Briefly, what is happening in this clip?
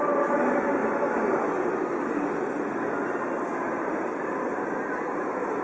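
Steady din of a busy city street crossing: a dense murmur of many voices over a continuous low traffic rumble, with no single event standing out.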